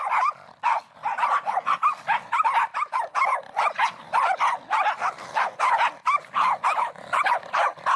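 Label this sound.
dog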